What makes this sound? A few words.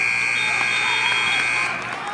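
buzzer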